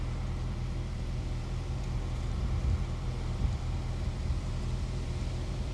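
Diesel truck engine idling, a steady low drone.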